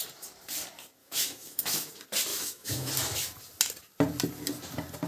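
Household clatter: scattered knocks and clicks, with a low hum coming in about three seconds in.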